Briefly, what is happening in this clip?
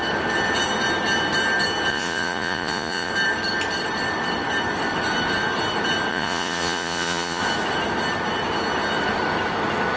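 Diesel locomotive engines running close by.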